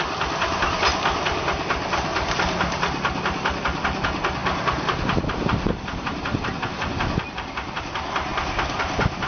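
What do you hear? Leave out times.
Single-cylinder diesel engine of a two-wheel hand tractor running steadily, with a rapid, even knocking clatter.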